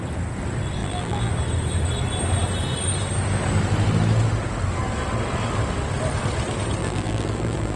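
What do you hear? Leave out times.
Road traffic going by: a steady rumble of vehicles.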